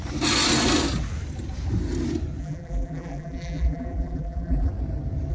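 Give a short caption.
Cloth curtain drawn aside from a cabin window.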